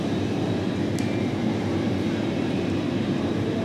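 Steady low mechanical hum with a constant drone and hiss, the background noise of machinery running in the room, with one faint tick about a second in.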